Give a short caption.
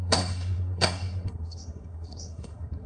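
A series of sharp metallic clinks with a short high ring as the metal antenna tube and its mounting hardware are handled.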